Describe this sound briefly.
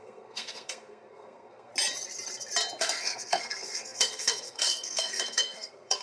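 A metal utensil stirring briskly in a bowl: a few light clinks.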